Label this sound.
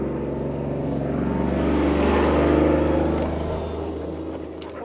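vehicle engine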